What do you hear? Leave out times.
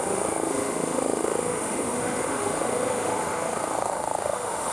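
Airbus H135 (EC135) helicopter taking off from the pad and climbing away, its twin turbines giving a high steady whine over the loud rotor noise.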